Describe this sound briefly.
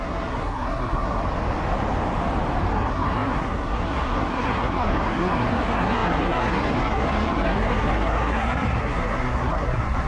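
Road traffic on a city avenue: cars and buses passing in a steady stream of engine and tyre noise that swells and eases.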